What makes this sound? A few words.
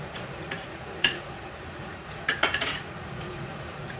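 cutlery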